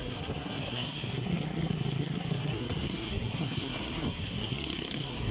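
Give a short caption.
Engine of a small vehicle running steadily while driving, with road and street traffic noise.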